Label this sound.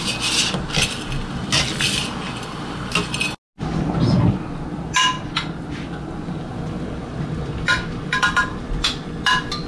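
kitchen utensils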